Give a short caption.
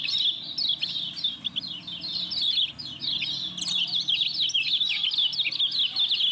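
Several caged yellow white-eyes (kecial kuning) chirping in a fast, dense, overlapping chorus.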